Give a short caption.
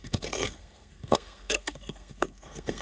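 Digging by hand in stony soil: irregular scrapes and sharp knocks of a tool against earth and stones, in no steady rhythm.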